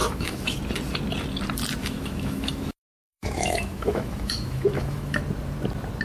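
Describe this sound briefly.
Close-miked chewing of a mouthful of instant noodles, with small wet mouth clicks.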